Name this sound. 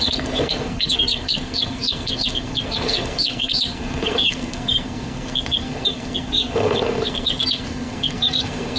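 chick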